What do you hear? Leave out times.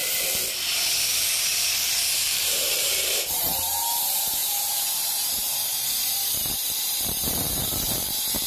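Electric angle grinder's cutting disc slicing through galvanised steel cable trunking, cutting notches for an offset bend.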